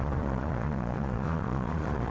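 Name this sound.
engine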